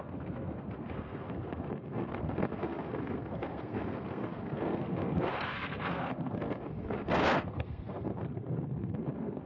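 Wind buffeting a phone's microphone high on a building facade: a loud, continuous rumbling noise, with a brief, sharper and louder burst a little before seven and a half seconds in.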